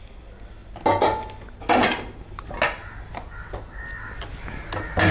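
Crows cawing: a few separate harsh calls, then two close together near the end.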